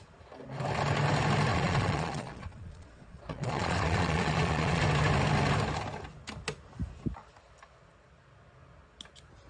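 Electric sewing machine stitching through satin in two runs of about two seconds each, with a short pause between. A few light clicks follow near the end as the work is pulled out from under the needle.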